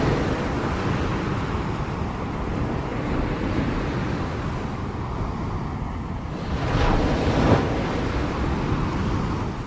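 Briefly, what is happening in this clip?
Ocean waves breaking on a shore.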